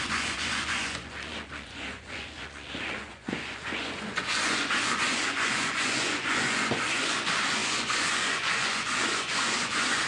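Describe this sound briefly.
Hand scuffing of wet painted sheet-metal fender with an abrasive pad.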